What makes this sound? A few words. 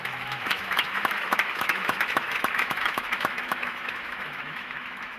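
audience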